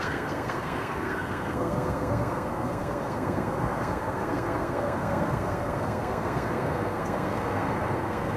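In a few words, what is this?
jet aircraft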